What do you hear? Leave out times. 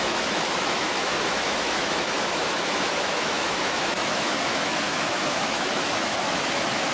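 Steady roar of a cascading waterfall, water rushing over rock ledges.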